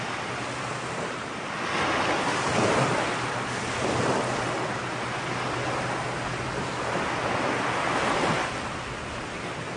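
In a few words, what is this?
noise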